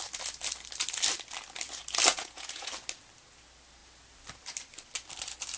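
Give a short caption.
Foil trading-card pack wrappers crinkling and tearing as hands rip open packs of football cards, in bursts with short pauses.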